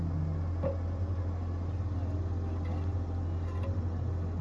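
An engine running steadily with a low hum, and a single sharp knock about a second in.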